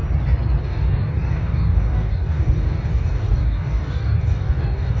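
Steady wind rumble on the microphone, with a few faint bird chirps above it.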